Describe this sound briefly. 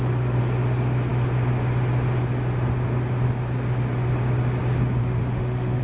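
An engine running steadily at a constant speed: an even, unchanging low drone.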